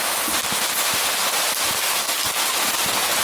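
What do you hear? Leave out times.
Steady rain falling in a forest: an even hiss with scattered sharp ticks of single drops.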